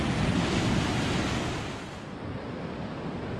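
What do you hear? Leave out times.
Sea surf breaking and washing over rocks.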